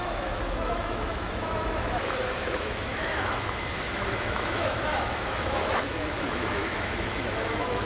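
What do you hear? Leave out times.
Steady low rumble with indistinct voices talking over it, unbroken throughout.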